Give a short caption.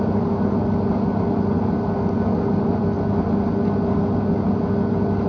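Blomberg WNF9448 front-loading washing machine turning its drum full of wet bedding during a rinse, the motor giving a steady hum with a few even tones and water sloshing through it.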